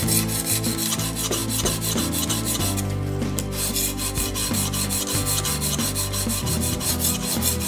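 Sharpening stone on a guided-rod sharpening jig being rubbed along a clamped kitchen knife's edge in quick, repeated scraping strokes. The strokes pause briefly a little over two and a half seconds in, then resume.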